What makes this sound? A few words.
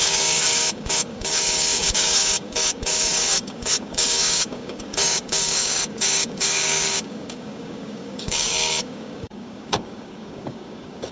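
TIG welder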